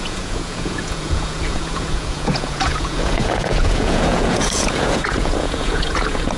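Small waves lapping and slapping against an inflatable boat's hull, with scattered clicks and rustles of tackle being handled, and a brief louder rush of water about halfway through.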